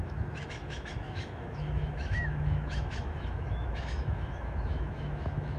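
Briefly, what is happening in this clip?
Birds calling.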